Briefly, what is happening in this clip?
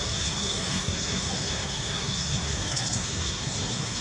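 Steady outdoor ambience: an even hiss and low rumble under a constant high-pitched drone.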